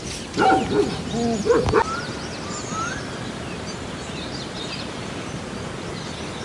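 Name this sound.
dog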